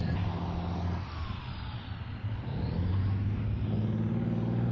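Heavy military vehicle engine running with a steady low hum. It dips a little over a second in and grows louder again over the last two seconds.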